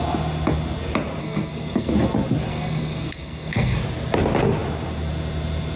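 Sharp metal taps and clinks on a steel security-pin door hinge as a hammer and a small tool work at its security pin: about a dozen separate taps, the loudest quick cluster a little after halfway, then they stop.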